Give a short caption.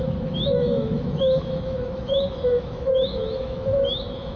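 Birds calling.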